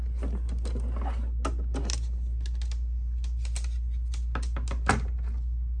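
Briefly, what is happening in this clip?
Handling noise: scattered clicks, taps and rustles as embroidered cotton fabric and its stabilizer are moved and smoothed flat by hand, over a steady low hum.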